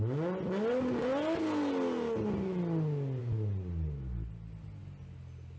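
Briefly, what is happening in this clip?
Car engine idling.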